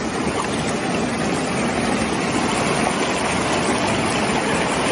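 A stream rushing steadily over rocks.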